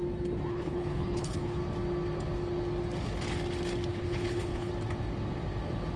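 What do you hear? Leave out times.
Airbus A321-200 jet engines running at ground idle, heard inside the cabin as a steady rumble with a constant hum.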